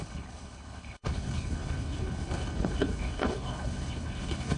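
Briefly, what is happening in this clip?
Knife slicing onions on a plastic chopping board, with a few sharp taps of the blade, under small birds chirping and a steady low hum.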